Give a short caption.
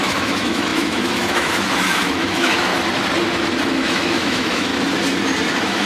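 Freight cars of a manifest train rolling past, with steady clattering of wheels over the rail joints.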